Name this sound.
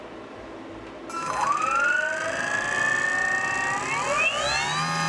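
electric motor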